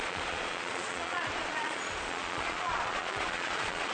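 Steady rushing hiss of an eatery's air-conditioning or ventilation unit, with faint voices of other diners coming through now and then.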